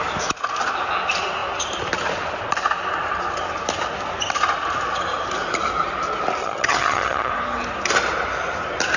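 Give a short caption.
Pickleball paddles popping against a hard plastic ball, with the ball bouncing on the court, in sharp clicks at irregular intervals from this and neighbouring courts, over a steady background hum.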